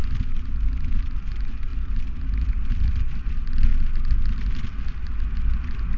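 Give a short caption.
Steady wind rumble on the microphone of a GoPro action camera riding on a moving bicycle, with tyre-on-road noise and scattered light clicks and rattles.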